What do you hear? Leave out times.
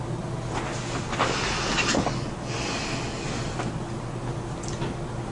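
Rustling of denim overalls being handled.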